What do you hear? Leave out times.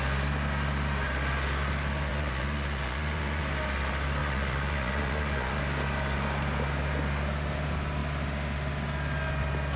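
John Deere 110 tractor loader backhoe's diesel engine running steadily while the machine drives and turns.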